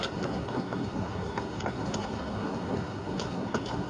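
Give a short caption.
Wire whisk clicking irregularly against the sides of a bowl as flour is mixed into egg batter.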